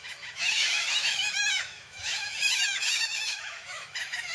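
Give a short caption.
Cockatoo screeching: a long run of harsh, raspy calls in quick succession, one after another with only brief gaps.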